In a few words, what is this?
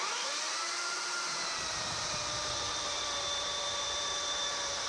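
electric chainsaw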